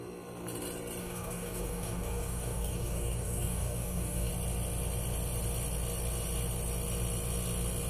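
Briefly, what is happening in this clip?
Trane outdoor condensing unit running.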